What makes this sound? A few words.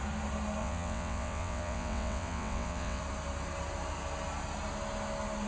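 carpet cleaning machine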